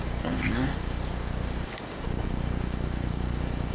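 A steady, low, pulsing hum that runs through, with a brief soft murmur of a voice about half a second in.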